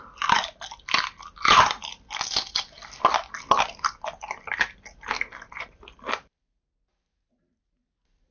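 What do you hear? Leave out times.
Close-miked crunching and chewing of whole raw dotted gizzard shad sashimi, eaten with its bones in: dense, irregular crisp bites and chews.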